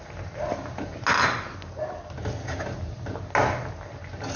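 A metal spoon stirring taro pieces through thick curry in a metal pan, scraping and knocking against the pan's sides. There are two louder strokes, about a second in and about three and a half seconds in.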